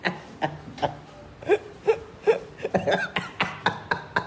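A person laughing in short, breathy bursts, coming faster in the second half.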